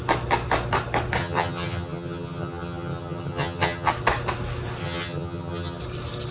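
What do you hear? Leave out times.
Small paintbrush flicking acrylic paint onto canvas in quick short strokes.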